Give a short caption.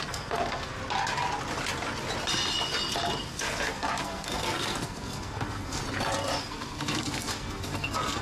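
Glass bottles, plastic bottles and cans clinking and knocking together as they are handled and fed into a reverse vending machine, over the machine's steady hum.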